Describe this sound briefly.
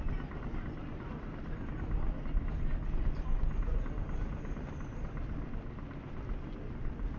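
Steady low rumble of wind and road noise from riding a Revel electric moped, with no engine note.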